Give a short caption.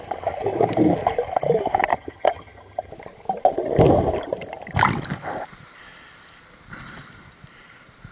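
Underwater sound in a swimming pool during an underwater hockey game: gurgling water and bubbles with many sharp clicks and knocks.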